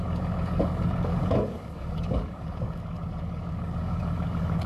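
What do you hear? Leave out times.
Hyundai dump truck's diesel engine running while the truck tips its bed to dump dirt.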